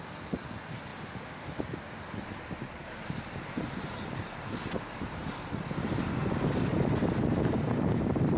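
Low rumble of road and wind noise from a moving vehicle, with wind buffeting the microphone; it grows louder about five and a half seconds in.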